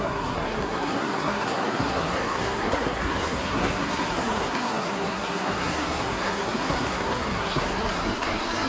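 Shallow, stony river rushing steadily over a riffle, with irregular low rumbles of wind buffeting the microphone.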